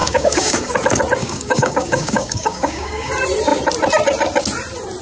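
Aseel chickens clucking in quick runs of short calls, with a busier stretch about half a second in and another near the end.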